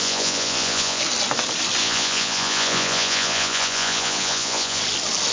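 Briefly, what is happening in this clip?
Water sprayed from a hose spray nozzle onto seafood pieces in a plastic basket.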